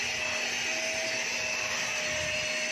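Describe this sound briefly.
Stick vacuum cleaner switched off, its motor whine falling away.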